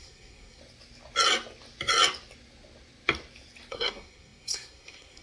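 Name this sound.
chewing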